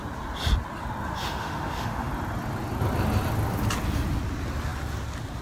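Steady low rumble of road traffic, swelling a little midway, with a few light footsteps on the road.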